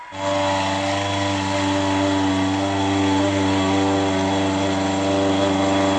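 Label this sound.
milling machine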